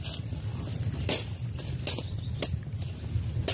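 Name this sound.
coconut shell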